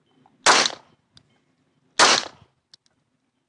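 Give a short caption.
Semi-automatic pistol fired in slow aimed fire.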